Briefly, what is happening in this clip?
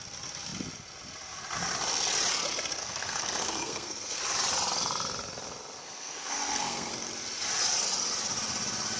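Motorcycles riding past one after another.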